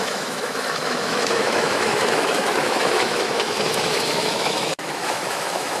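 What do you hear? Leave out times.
MTT-136 tracked carrier driving over packed snow: a steady clattering rattle of the tracks and running gear.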